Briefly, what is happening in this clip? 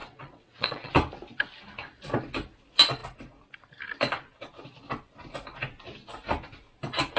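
Pestle crushing whole spices (peppercorns, allspice, bay leaf) in a small white mortar: irregular knocks and grinding scrapes.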